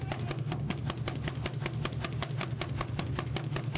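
Ensemble of tall wooden Burundian drums beaten with sticks in a fast, even rhythm of about seven loud strikes a second.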